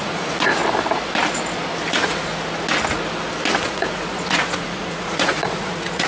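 Footsteps going down concrete stairs, a sharp step about every three-quarters of a second.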